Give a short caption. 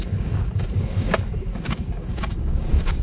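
Hands rubbing and pressing strips of masking tape along the edge of an acoustic guitar's body: a low rumbling rub with irregular sharp clicks.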